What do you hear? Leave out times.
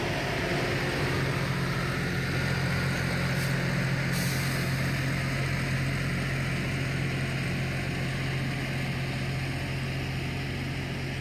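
Rail grinder train passing: its diesel engines drone steadily under a harsh grinding hiss from the stones working the rail.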